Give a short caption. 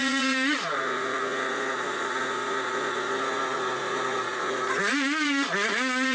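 Gas chainsaw running at full throttle while cutting into the base of a tree trunk.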